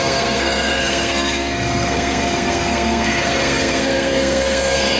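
Table saw running steadily, its blade cutting through a thick red oak board fed along the fence, with the saw's motor tones holding steady under the cutting noise.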